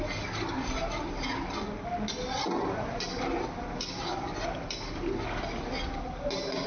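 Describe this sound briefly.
A metal spoon stirring and scraping through gravy in a kadai.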